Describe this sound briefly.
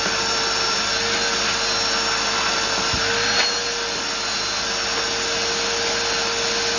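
Henry cylinder vacuum cleaner running steadily, with a constant whine over its rushing suction as the nozzle is worked over carpet.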